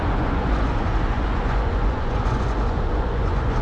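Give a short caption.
Steady wind and road noise on the microphone of a handlebar-mounted camera as a road bike rides through a road underpass, loud and heaviest in the low end.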